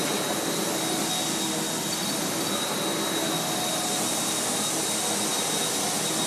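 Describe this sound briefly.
Panasonic MC-UG223 bagged upright vacuum cleaner running steadily while pushed over carpet: a constant rush of suction with a thin, steady high motor whine.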